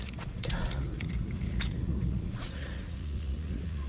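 Wind rumbling on the microphone, with a few sharp clicks in the first two seconds from hands working a spinning reel and rod.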